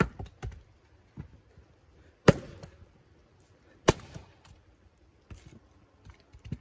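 A series of sharp cracks from axe blows splitting firewood rounds, mixed with firecracker-like pops from a sparking, smoking firework beside the wood pile. The two loudest cracks come about two and three and a half seconds in.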